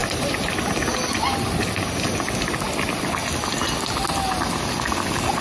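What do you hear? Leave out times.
Broth simmering in a cast-iron skillet over a small wood fire, a steady bubbling with many fine pops and crackles and a few short squeaky whistles.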